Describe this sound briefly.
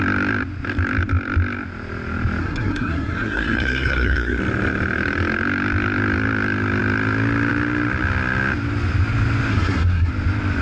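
Racing quad's engine running hard under the rider, its pitch climbing and dropping as it revs and shifts.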